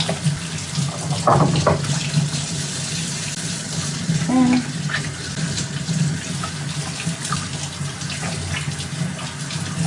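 Kitchen faucet running steadily into the sink as hands are washed under the stream, with a couple of sharp knocks about one and a half seconds in.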